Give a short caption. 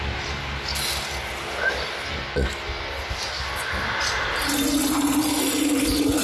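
Pigeons cooing faintly.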